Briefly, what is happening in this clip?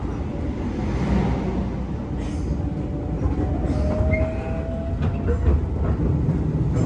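KRL electric commuter train running on the rails: a steady rumble with scattered clicks, and a couple of brief faint squealing tones from the wheels.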